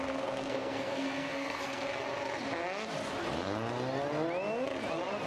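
Formula 2 racing car's engine doing donuts, held at high revs for a few seconds over the hiss of spinning tyres, then dropping and climbing again in several rising revs in the second half, with tyre squeal.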